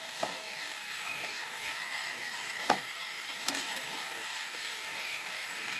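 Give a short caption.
Electric fishing reel winding line in against a heavy cod, a steady mechanical whirr with fine ticking.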